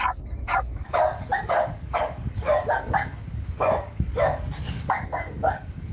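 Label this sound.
dog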